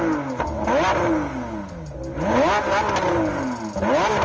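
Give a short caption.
A car engine revved over and over with quick throttle blips, each rise in pitch sharp and each fall back slower.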